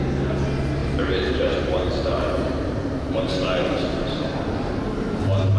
in der kirche, abends - präsentation von khm studenten arbeiten, altitude 08
soundmap nrw: social ambiences/ listen to the people - in & outdoor nearfield recordings
17 July, 14:08